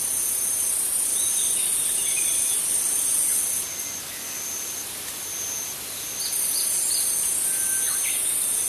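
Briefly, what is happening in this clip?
Summer insect chorus.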